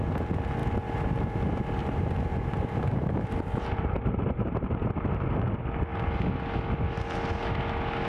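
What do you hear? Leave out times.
Rinker 242 Captiva bowrider running at speed: heavy wind buffeting the microphone over the steady drone of its engine and the rush of its wake.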